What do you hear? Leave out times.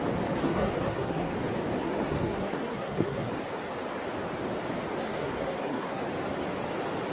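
Sea surf breaking and washing over a rocky shore.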